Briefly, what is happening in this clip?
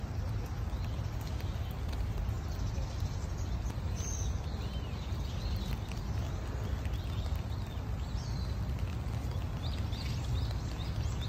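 Birds chirping and singing over a steady low rumble of outdoor background noise.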